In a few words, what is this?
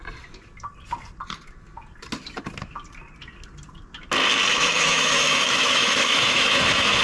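blender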